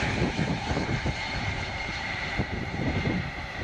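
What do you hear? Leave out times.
Ilyushin Il-76's four jet engines whining as the freighter lands and rolls out on an unpaved grass strip.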